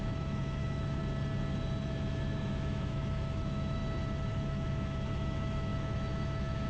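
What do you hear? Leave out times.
Helicopter in flight just after takeoff, heard from inside the cockpit: a steady, heavy rumble of rotor and engine with a steady whine above it.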